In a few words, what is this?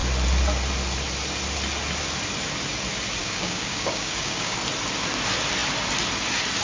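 frying onion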